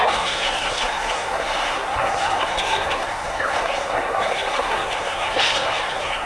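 The tail of a loud elephant trumpet call cuts off in the first moment, then a steady outdoor background hiss with a few faint bird chirps.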